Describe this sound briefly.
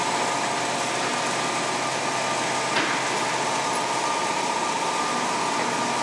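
Petratto carton folder-gluer running, a steady mechanical whir with a constant whine from its belts and rollers.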